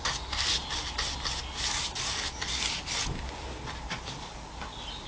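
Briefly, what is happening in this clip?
A stiff paintbrush, hardened with dried shellac, scrubbing French polish onto a card carriage side in quick short strokes, its bristles scratching on the card.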